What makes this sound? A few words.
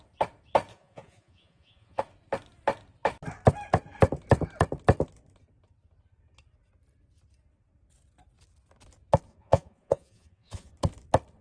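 knife chopping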